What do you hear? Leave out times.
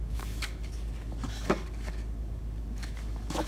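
Pages of a softcover paper workbook being turned by hand: a series of short papery flicks and rustles at irregular intervals.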